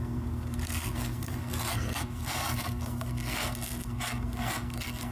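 Knife blade scraping and cutting along the sealed flap of a small cardboard box, in a series of short, irregular strokes as it works through a stubborn seal.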